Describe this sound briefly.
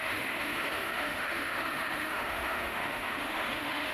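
Steam-hauled freight train working upgrade: a steady, dense roar of the laboring pusher locomotive and the rolling cars.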